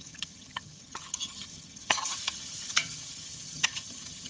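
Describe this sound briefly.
Seasoned ribeye steaks sizzling on a hot grill grate over a wood fire.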